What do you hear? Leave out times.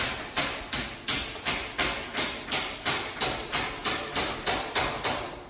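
Hammering.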